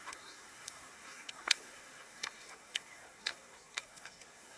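Close-up eating sounds: wet lip smacks and chewing clicks as grilled chicken is gnawed off the bone, irregular, about one or two a second, the loudest just under two seconds in. Faint bird chirps come in between.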